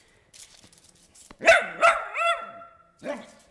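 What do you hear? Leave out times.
Small black shaggy dog barking in play: a long wavering call.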